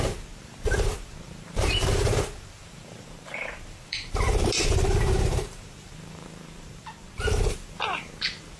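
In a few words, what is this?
cat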